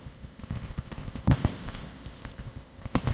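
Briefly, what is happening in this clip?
Fireworks display.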